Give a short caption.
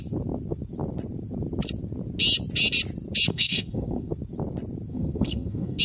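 Black francolin calling.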